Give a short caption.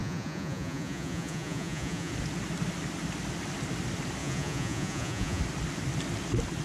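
Shallow rocky stream flowing steadily over stones, a continuous rush of water.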